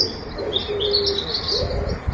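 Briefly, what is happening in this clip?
Small birds singing and chirping.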